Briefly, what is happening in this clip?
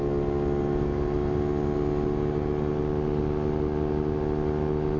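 Benelli 150S motorcycle's single-cylinder engine pulling hard through the gears.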